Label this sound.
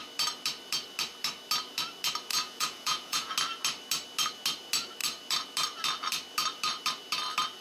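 hammer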